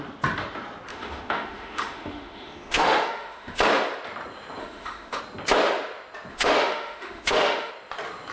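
Pneumatic framing nailer driving nails into a wooden joist: five sharp shots, each with a short ringing decay, the first about three seconds in and then roughly one a second. A few lighter knocks come before the shots.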